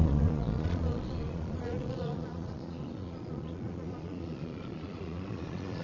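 A steady buzzing hum with a faint wavering tone over a low rumble, with a low thump about a third of half a second in; the high hiss drops away near the end.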